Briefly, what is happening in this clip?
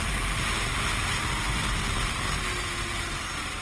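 Yamaha snowmobile engine running steadily at cruising speed, its pitch drifting gently, over a rush of wind on the microphone.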